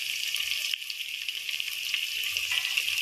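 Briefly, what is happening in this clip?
Onion, green chilli and tomato frying in hot oil in a steel pressure cooker: a steady sizzling hiss with fine crackles.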